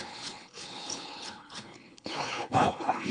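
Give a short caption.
Small bristle brush scrubbing the dirt off an Acer laptop's cooling fan: irregular scratching and rubbing strokes of the bristles over the fan blades.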